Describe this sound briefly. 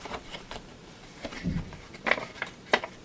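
Paper being folded and creased by hand.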